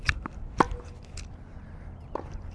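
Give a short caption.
Tennis ball meeting strings and hard court during a baseline rally: a series of short, sharp pops.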